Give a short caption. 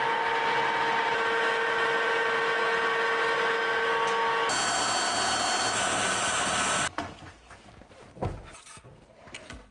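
Metal lathe running with a steady hum and whine while turning a steel pin.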